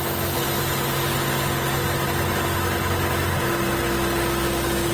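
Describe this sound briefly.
CNC milling machine spindle running a small ball end mill through aluminum.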